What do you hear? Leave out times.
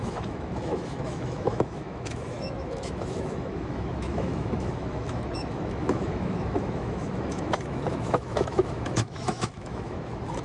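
Steady hum of warehouse conveyors and machinery, with frequent short knocks, clicks and rustles as plastic-wrapped items and a cardboard box are handled at a packing station.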